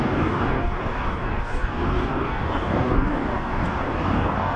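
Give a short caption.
Boeing 737-800 jet engines at takeoff thrust, a loud steady roar as the airliner climbs out.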